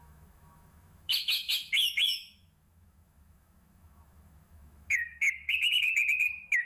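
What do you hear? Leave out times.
Orange-headed thrush singing in separate bursts of rich, varied phrases with short pauses between them.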